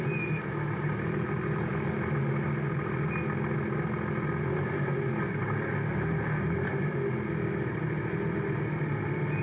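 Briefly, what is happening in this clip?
Race car engine idling steadily.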